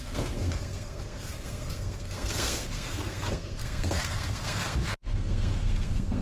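Cardboard box being opened and unpacked by hand: card flaps and sheets scraping and rustling, with shredded paper packing and bubble wrap being shifted and a few light knocks.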